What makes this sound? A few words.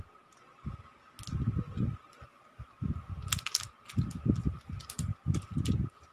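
snack wrapper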